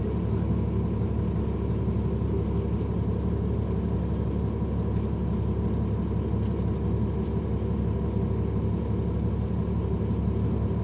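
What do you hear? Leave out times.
Cummins ISL9 diesel of a 2010 NABI 40-SFW transit bus, heard from aboard, running with a steady low drone.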